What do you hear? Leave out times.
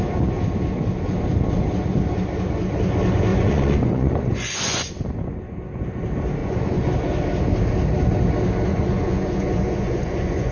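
EMD SD9 diesel-electric locomotive with its 16-cylinder 567 engine running, a steady low diesel rumble.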